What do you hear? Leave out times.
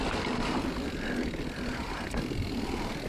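Marin Mount Vision 8 mountain bike running down a dirt singletrack: tyres rolling on dirt with frequent knocks and rattles as it goes over bumps, and wind buffeting the microphone in gusts.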